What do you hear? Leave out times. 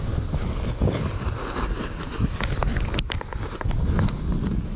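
Wind buffeting a paraglider's harness-mounted camera microphone in flight.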